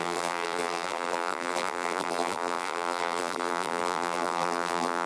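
A large audience clapping steadily, dense applause with no cheering voices.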